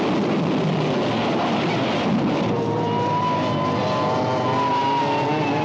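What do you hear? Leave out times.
Police car siren wailing over car engine and tyre noise.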